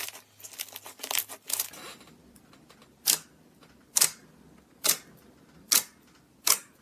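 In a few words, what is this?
slime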